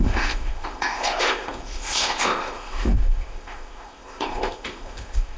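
Irregular metal clicks, knocks and scrapes from a gas range being taken apart, a knife blade pushed in to depress its retaining clips.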